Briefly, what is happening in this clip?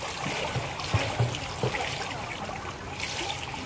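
Swimming-pool water trickling and lapping at the pool edge as people swim.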